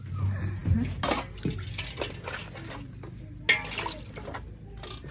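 Water splashing and dripping in a metal pot as pieces of dried, salted fish are lifted out and dropped back in by hand, in irregular splashes with the loudest about three and a half seconds in.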